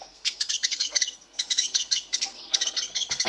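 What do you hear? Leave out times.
Olive-backed sunbird singing.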